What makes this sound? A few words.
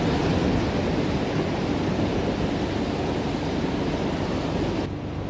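wind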